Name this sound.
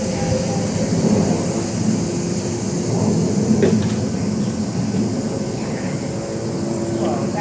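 outdoor ambience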